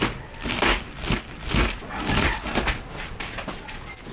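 Kitchen knife slicing through a raw cabbage onto a cutting board: a run of crisp cuts about two a second, thinning out and fainter after about three seconds.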